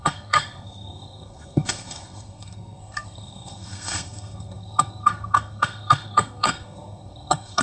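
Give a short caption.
A hatchet chopping into a knotty Osage orange axe-handle blank stood on a stump, roughing out the handle's shape.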